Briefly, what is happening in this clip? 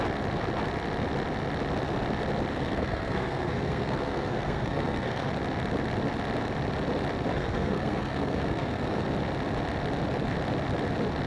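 BMW G650GS single-cylinder motorcycle engine running at road speed under heavy wind and road noise on the bike's microphone.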